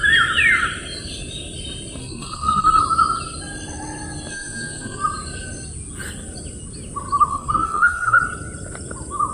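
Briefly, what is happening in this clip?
Several wild birds calling: short falling whistles and quick rapid trills, one after another at irregular intervals. Under them runs a steady background hiss with a thin high-pitched hum.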